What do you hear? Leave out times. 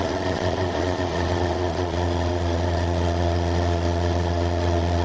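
80cc motorised bicycle engine running steadily under way.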